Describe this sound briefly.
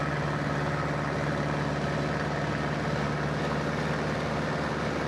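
de Havilland Chipmunk's four-cylinder Gipsy Major engine running steadily in flight, heard from inside the cockpit.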